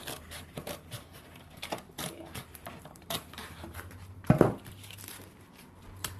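Large stainless kitchen scissors cutting through corrugated cardboard: a string of short snips and crackles of the board, with a louder thump about four and a half seconds in.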